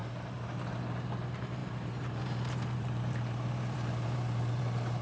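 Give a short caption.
Heavy diesel engine idling steadily, a constant low hum, with a brief dip in level late on.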